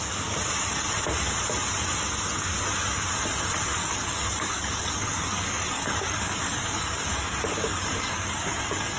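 Onion-tomato masala frying in a pan with a steady, quiet sizzle. A few faint knocks sound as raw chicken pieces are added to the pan.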